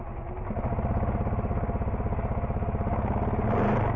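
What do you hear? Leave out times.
ATV engine running as the machine works along a rough, rocky trail.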